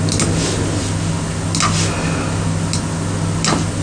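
Sharp computer mouse clicks, a few at irregular intervals, some in quick pairs, over a low steady hum.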